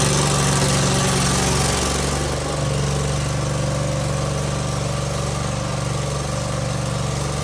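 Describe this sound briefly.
Case 1816B skid steer's engine running steadily.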